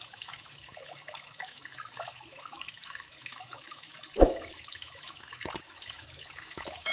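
Water splashing and trickling steadily over rocks. A dull thump comes about halfway through, then two clicks and a short ringing chime near the end.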